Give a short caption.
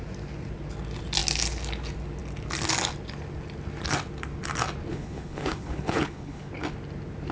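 Close-up eating sounds: crunchy bites and chewing of crisp fried dim sum.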